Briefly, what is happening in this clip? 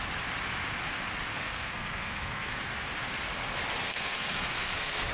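A bird calling repeatedly.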